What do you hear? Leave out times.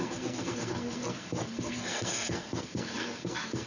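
Sharpie marker tip scratching across paper in many short, quick, irregular strokes as it inks lines and colours in; faint.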